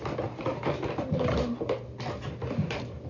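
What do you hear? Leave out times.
Handling noise: soft, irregular knocks and rustles as squishy toys are moved about close to the microphone.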